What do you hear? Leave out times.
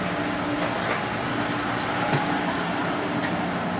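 Steady hum inside a passenger railcar.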